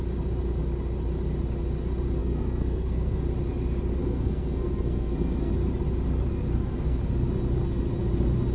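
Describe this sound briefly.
Peterbilt 389 semi truck's diesel engine running under way: a steady low rumble with a constant hum above it.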